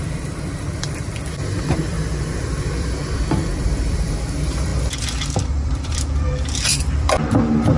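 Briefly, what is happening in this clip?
Kitchen cooking sounds: food sizzling in a frying pan.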